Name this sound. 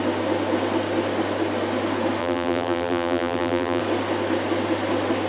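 washing machine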